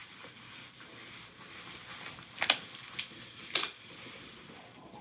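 Phone handled close to its microphone: a few light clicks and taps, three of them clear, over faint room tone.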